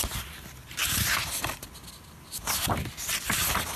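Stiff photobook pages being handled and turned, with paper rustling in about three short spells.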